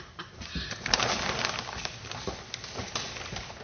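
Black plastic sheeting rustling and crinkling as it is brushed and pushed aside, an uneven crackly hiss that grows louder about a second in.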